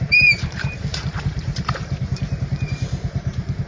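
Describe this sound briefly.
Fish being handled and dropped into a plastic bowl.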